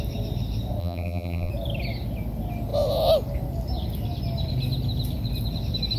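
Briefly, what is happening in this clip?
Mixed calls of a flock of feeding birds.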